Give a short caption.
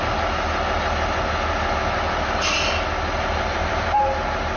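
A diesel railcar's engine idling steadily on a railway turntable, with scattered metallic clunks.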